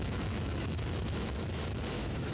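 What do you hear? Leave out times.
Vehicle engine running steadily under way on a dirt two-track, with wind buffeting the microphone.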